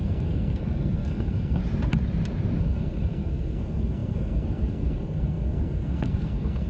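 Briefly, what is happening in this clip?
Airbus A380 cabin noise heard at a window over the wing.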